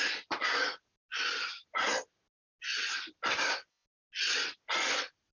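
A person breathing hard and fast, out of breath from a set of jump squats. Each breath is a softer in-breath followed by a louder out-breath, about one breath every second and a half.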